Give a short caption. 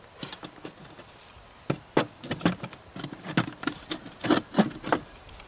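Hammer knocking and chipping cured mortar out of the grid on the underside of a plastic shower base: a run of irregular sharp knocks and cracks.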